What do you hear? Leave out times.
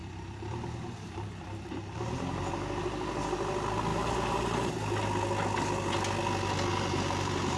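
JCB 3DX backhoe loader's diesel engine running and changing speed as the backhoe digs.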